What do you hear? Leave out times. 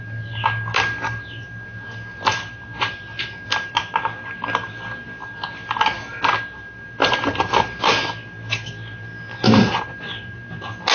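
Sharp, irregular plastic clicks and snaps as the clear lens cover and clips of a Toyota Fortuner instrument cluster are handled.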